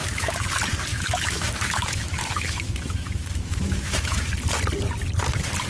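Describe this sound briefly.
Hands crumbling a soaked sand-and-cement (sandment) block in a tub of muddy water: gritty crumbling and crackling with water sloshing and trickling off the hands.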